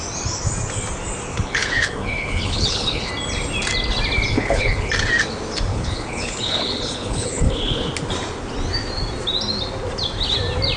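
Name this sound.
birds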